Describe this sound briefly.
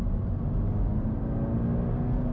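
Subaru BRZ's flat-four engine through its Borla stainless axle-back exhaust, heard from inside the cabin as the car accelerates in gear, revs climbing steadily.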